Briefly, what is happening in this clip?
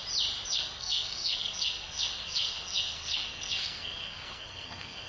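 Forest ambience.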